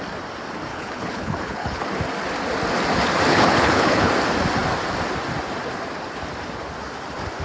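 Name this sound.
ocean waves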